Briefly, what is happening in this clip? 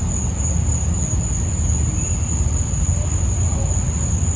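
Insects trilling outdoors: one steady, continuous high-pitched tone with no breaks, over a low background rumble.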